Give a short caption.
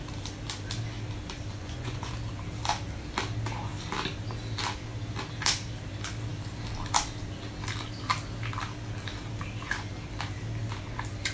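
Close-up mouth sounds of someone eating an ice cream bar: scattered sharp crackles and wet clicks from biting, chewing and sucking, over a steady low hum.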